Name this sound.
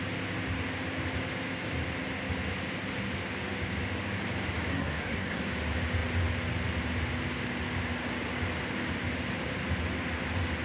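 rowing machine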